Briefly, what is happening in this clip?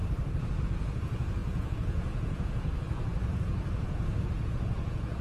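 Steady low rumble of motor traffic, idling and passing vehicles.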